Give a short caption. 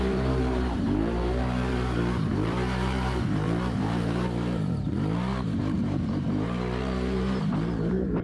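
ATV engine revving through deep flood water.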